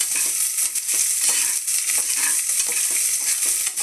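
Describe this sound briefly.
Diced potatoes, peanuts, onion and curry leaves sizzling in hot oil in a pressure cooker, stirred with a perforated metal spatula that repeatedly scrapes and taps against the bottom of the pot.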